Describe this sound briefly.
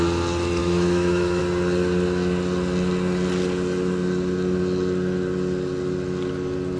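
Outboard motor of a small aluminium motorboat running at speed as the boat pulls away across the river: a steady engine drone that slowly grows fainter.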